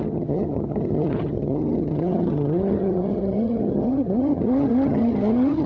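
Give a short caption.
Yamaha SuperJet stand-up jet ski's custom 1200cc two-stroke triple engine, heard from on board as it is ridden.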